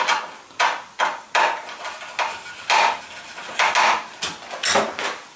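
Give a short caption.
Screwdriver and hands working on the metal chassis and shielding of an opened all-in-one PC, making two spells of irregular clicks and knocks.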